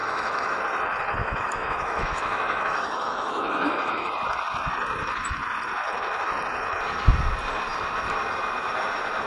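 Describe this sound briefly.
Metal lathe starting up and running steadily, its spinning chuck and drive giving an even whine, while a countersink and drill bit work into a case-hardened steel ball.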